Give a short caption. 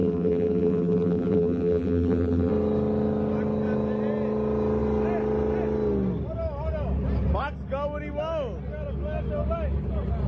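A car engine running with a low, uneven rumble.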